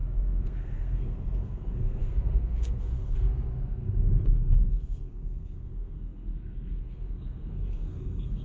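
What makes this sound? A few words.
car interior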